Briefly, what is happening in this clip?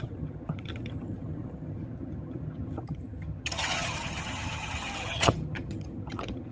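Hand work on small metal engine parts: a series of sharp clicks and knocks.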